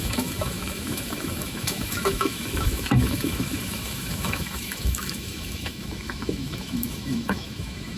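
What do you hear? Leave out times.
Cooking sounds around a steel frying pan of simmering soup on a camp stove: a scattering of sharp clicks and taps from utensils, chopsticks and a seasoning pouch, over a faint steady background.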